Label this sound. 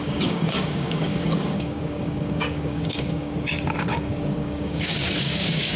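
kitchen tap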